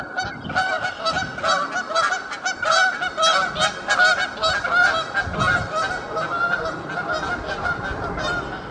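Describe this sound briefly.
Canada geese in flight honking over and over, several birds calling at once in a rapid, overlapping series.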